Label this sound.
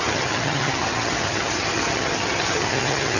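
background noise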